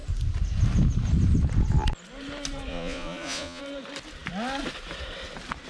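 Wind buffeting the microphone with a deep, loud rumble that cuts off suddenly about one and a half seconds in. It is followed by a long, steady voice-like call and then a short rising one.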